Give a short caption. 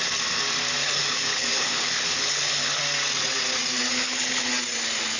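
Grinder with an abrasive cutting disc running hard against a steel coil spring, a loud, steady high-pitched grinding.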